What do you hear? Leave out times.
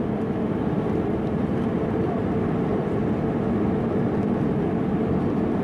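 Steady cabin roar of an Airbus A320-family airliner's engines and airflow on final approach, heard from a window seat over the wing.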